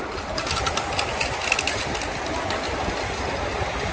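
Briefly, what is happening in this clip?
City street ambience.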